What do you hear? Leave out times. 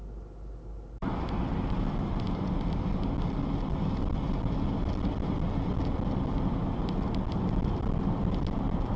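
Steady road noise inside a moving car: tyres on a wet road and the engine running, with scattered light ticks.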